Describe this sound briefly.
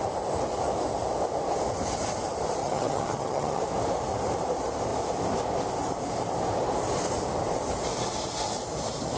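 Container freight train hauled by a DE10 diesel-hydraulic locomotive running past on a curve, its wagon wheels rumbling and squealing on the rails.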